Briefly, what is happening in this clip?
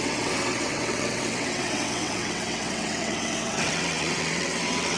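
Diesel engine of a heavy earthmoving machine running steadily.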